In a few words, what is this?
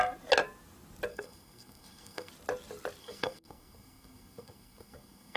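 whisk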